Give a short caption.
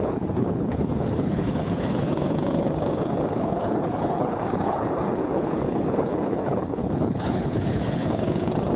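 Rental go-kart's engine revving up and falling back as the kart is driven through the corners.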